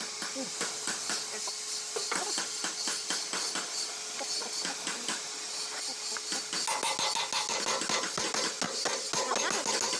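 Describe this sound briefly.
Scattered metal clinks and knocks as a sprocket is handled and slid onto the splined axle shaft inside a Komatsu GD511A motor grader's tandem drive housing.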